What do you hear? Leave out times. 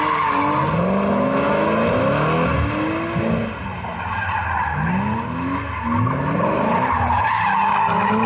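BMW cars drifting on asphalt, tyres squealing without a break while the engines rev up and fall back again and again.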